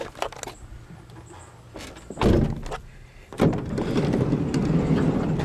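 Doors of a 2010 Ford Transit Connect cargo van being worked: a heavy door thunk a little under two and a half seconds in, then a sharp clunk about a second later as a sliding side door is unlatched and rolled open, rumbling along its track for about two seconds.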